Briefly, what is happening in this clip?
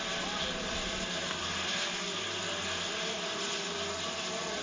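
GWR Hall class steam locomotive No. 4930 standing with a steady hiss of steam.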